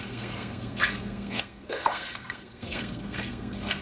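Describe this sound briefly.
Chicken pieces being mixed by hand with a puree in a stainless steel mixing bowl: wet stirring with scattered clinks and knocks against the metal bowl.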